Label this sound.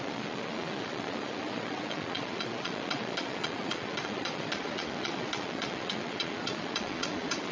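hammer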